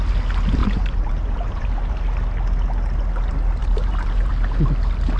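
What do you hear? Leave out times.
Shallow river water flowing steadily, with a low wind rumble on the microphone.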